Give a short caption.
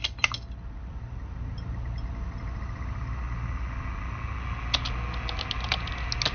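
Irregular clicking of a computer keyboard being typed on, over a steady low electrical hum and a faint whine that rises slowly.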